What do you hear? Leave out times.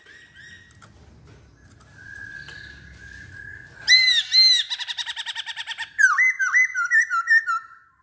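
Masked laughingthrush (poksay Hongkong) singing a varied run of loud whistled phrases.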